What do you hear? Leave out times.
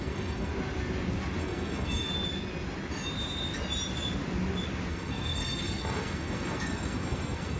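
Freight train of covered hopper cars rolling past.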